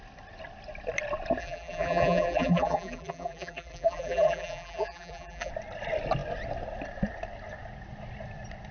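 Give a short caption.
Water heard underwater, sloshing, gurgling and bubbling around the camera in irregular splashes and clicks, over a faint steady hum.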